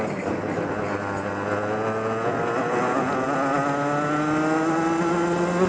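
Racing kart engine heard on board, accelerating: its note holds low for about two seconds, then climbs steadily for about four seconds before dropping sharply near the end as the throttle is lifted.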